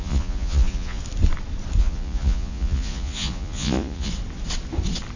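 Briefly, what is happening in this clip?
A metal scraper drawn in repeated short strokes across oiled skin on a lower back.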